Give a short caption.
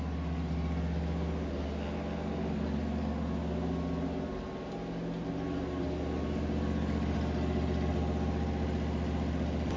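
Chevrolet 327 small-block V8 running at a steady speed on an engine dyno.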